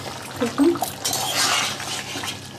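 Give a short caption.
A metal spatula stirring and scraping through a liquid chicken-and-potato curry in a large metal kadai, with light clinks against the pan.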